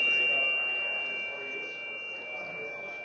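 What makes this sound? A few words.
chime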